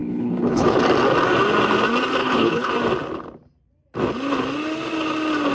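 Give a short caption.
The blender built into a Mr. Coffee 3-in-1 coffee maker is running, chopping fruit and coffee into a smoothie.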